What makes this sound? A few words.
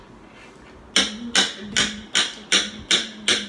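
hand drumming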